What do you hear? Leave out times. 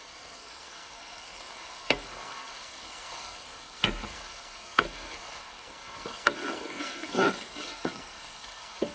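Vegetables and pork sizzling in a wok while a metal spatula and ladle stir and scrape, with sharp knocks and clinks of the metal against the pan.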